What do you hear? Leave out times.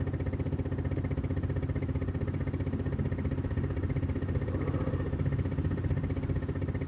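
Steady low mechanical hum that holds at one level throughout.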